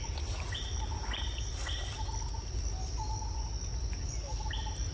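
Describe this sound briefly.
Forest ambience: a steady high-pitched insect drone, with birds calling in short repeated notes that come in runs of a few at a time, over a low steady rumble.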